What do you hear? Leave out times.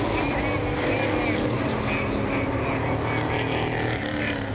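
A pack of late model stock cars' V8 engines droning together on pace laps in double file.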